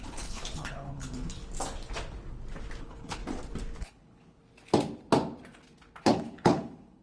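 People walking through a hallway, with muffled voices and a steady low rumble of camera handling. About halfway through the background cuts out suddenly, and four sharp knocks follow, spaced half a second to a second apart.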